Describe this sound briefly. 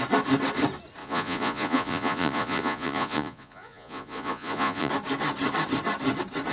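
A saw cutting through wood, going steadily.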